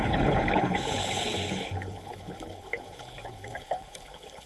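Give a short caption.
A scuba diver breathing through a regulator underwater.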